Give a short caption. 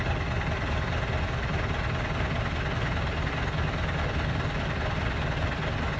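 A motor vehicle's engine idling steadily close by: an even, unbroken low drone.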